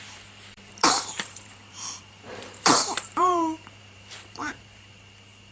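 A two-month-old baby vocalizing: two short, loud breathy bursts about two seconds apart, then a brief pitched coo just after the second, and a couple of fainter breathy sounds about four and a half seconds in.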